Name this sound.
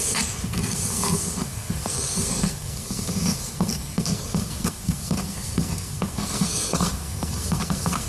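silicone tube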